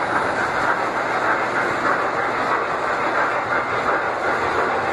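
O scale model train running on the layout's track, a steady, even rolling noise without breaks.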